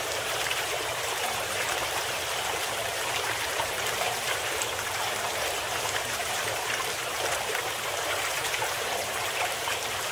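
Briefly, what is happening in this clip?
Steady flowing water like a babbling stream, an even wash with no change in level.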